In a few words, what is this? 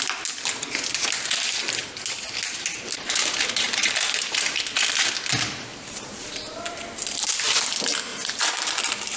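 wrapping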